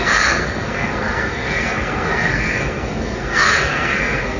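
Birds calling in the background: several short calls, the loudest about half a second in and again near the end, with fainter ones between.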